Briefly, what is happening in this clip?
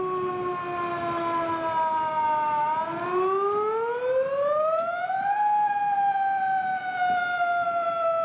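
Fire engine siren wailing. The pitch climbs quickly.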